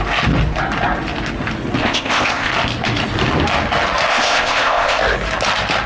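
Several puppies eating dry kibble from a plastic bowl: a dense, irregular run of crunches and kibble clicking against the bowl.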